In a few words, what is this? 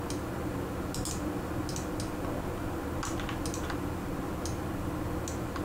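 computer mouse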